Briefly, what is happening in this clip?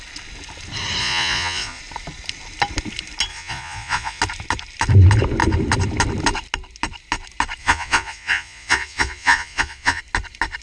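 A scuba diver's regulator breathing underwater.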